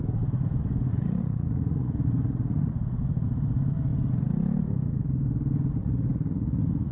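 Motorcycle engine running under way, its pitch rising briefly twice as the throttle is opened.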